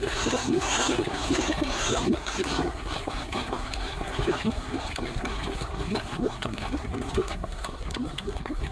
wasserorchester, blubber wanne
H2Orchester des Mobilen Musik Museums - Instrument Blubber Wanne - temporärer Standort - VW Autostadt
weitere Informationen unter